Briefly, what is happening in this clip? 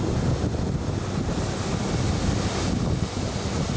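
Abrasive belt grinding against a spinning cast metal pot blank on a polishing machine: a loud, steady rushing hiss of belt on metal.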